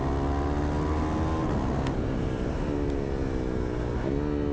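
De-catted KTM Duke 390 single-cylinder engine on its stock exhaust with no dB killer, very loud under hard acceleration. The revs climb and fall sharply several times as it is shifted through the gears, with a sharp crack about one and a half seconds in.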